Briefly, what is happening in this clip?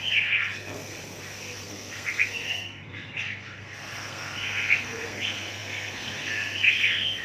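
Many red-whiskered bulbuls chirping and calling busily, short calls overlapping throughout, over the steady hiss of a garden hose spray nozzle that cuts out briefly a few times.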